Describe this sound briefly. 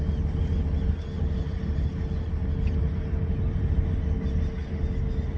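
Steady low engine rumble with a constant hum: a vehicle idling.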